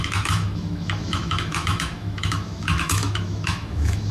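Computer keyboard keystrokes: quick, irregular clusters of sharp key clicks with short pauses between them.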